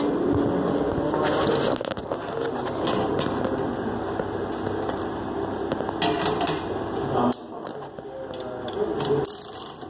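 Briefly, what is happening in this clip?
Scattered clicks and knocks.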